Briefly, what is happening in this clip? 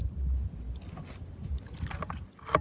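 Rustling and handling noises over a patchy low rumble.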